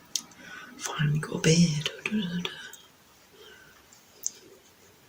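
A woman's voice saying a few words about a second in, then low room sound with a couple of sharp small clicks.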